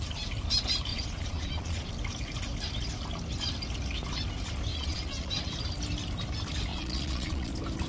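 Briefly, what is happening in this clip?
Water from a pondless waterfall trickling and splashing steadily over stacked rocks.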